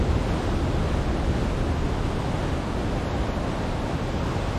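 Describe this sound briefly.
Ocean surf washing and breaking on a rocky lava shoreline, a steady rushing sound with no separate crashes, and a low rumble of wind on the microphone underneath.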